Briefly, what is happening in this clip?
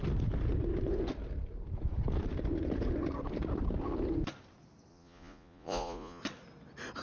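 A DIY electric mountain bike riding a dirt-jump line: knobby tyres rolling and scrubbing on packed dirt, with rattles and knocks from the bike.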